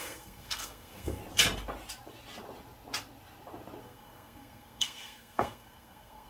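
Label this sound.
back cracking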